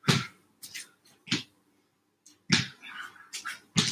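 Feet landing with short thuds on gym mats during jump squats, four landings about a second and a bit apart, with a few fainter taps in between.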